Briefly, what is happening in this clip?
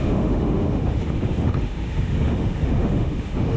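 Loud, steady wind rushing over an action camera's microphone while a mountain bike rolls along a paved road, with tyre rumble underneath.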